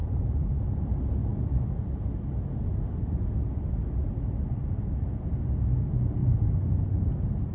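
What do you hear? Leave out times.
A car driving along a road: steady engine and tyre noise, heaviest in the low end.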